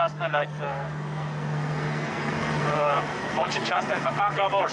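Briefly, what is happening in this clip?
A man speaking through a handheld megaphone in short phrases, with gaps between them. Underneath is street traffic: a vehicle passes.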